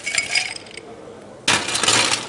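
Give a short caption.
Ice cubes clattering and clinking in a glass cocktail mixing glass in a few short bursts.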